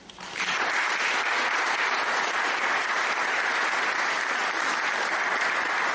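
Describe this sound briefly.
Audience applauding.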